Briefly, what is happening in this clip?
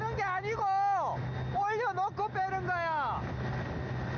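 Wakeboard tow boat's engine running steadily at towing speed, a loud constant drone.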